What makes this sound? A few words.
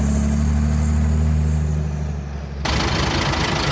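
truck engine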